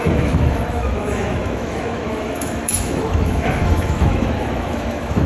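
Indistinct background voices echoing in a large indoor climbing hall, with a single sharp click about two and a half seconds in and a few dull low thumps.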